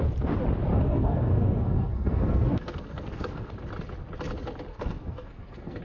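Wind rumbling on the microphone while riding, then, after it drops off suddenly about two and a half seconds in, a rapid irregular clattering and rattling from the electric dirt bike over rocky ground. The rattle is getting worse; the rider takes it for rocks hitting the aluminum battery box, or possibly a loose skid plate.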